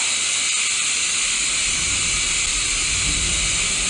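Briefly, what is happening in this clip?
A low rumble.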